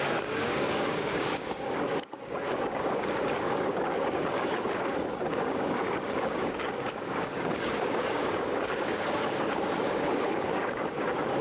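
Steady rushing noise of a bicycle ride through city traffic: wind on the microphone mixed with passing vehicles. The sound cuts out briefly about two and a half seconds in.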